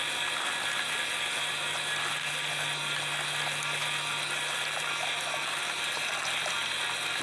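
Small 12-volt gearbox motor driving a homemade model conveyor belt slowly, a steady mechanical whir with ratchety gear noise and a low hum, while loose dirt pours onto the moving belt with small scattered ticks. The low hum fades out near the end.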